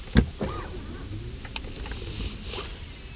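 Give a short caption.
A fishing rod and reel being cast and reeled in from a boat deck.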